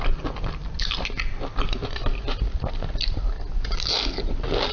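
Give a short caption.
Close-miked crunching and chewing of fresh cilantro sprigs eaten off a shrimp skewer: a steady run of small crisp crunches.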